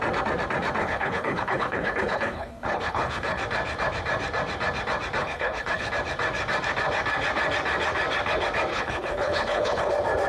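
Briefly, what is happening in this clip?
Hand-held sandpaper rubbed rapidly back and forth over the flat of a steel cleaver blade, scouring rust and pitting from its surface.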